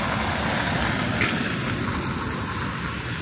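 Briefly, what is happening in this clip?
City street ambience: traffic passing, with a steady hiss of tyre noise that swells and fades.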